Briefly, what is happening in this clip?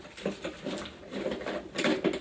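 Someone rummaging through makeup products by hand: plastic cases and tubes click, knock and rattle against each other.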